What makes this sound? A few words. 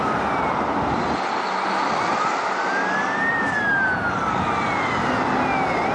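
ambulance siren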